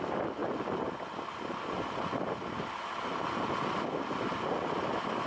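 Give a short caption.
International DT466 diesel engine running steadily, driving the hydraulics while the Altec aerial boom and bucket are worked from the bucket controls.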